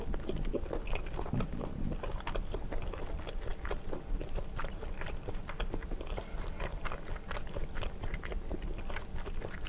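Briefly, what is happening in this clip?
Close-miked chewing and biting of slices of spicy pressed boneless chicken-feet loaf, with many small crunchy clicks and mouth sounds throughout.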